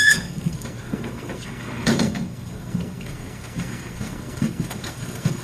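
A short, high-pitched squeak just after the start, followed by low room noise with a soft knock about one and a half seconds in.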